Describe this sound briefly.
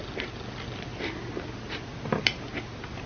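Close-miked eating of chips with sticky chocolate mud pie dip: chewing with scattered sharp mouth clicks and smacks.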